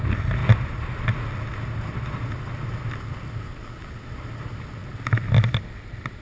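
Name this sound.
skis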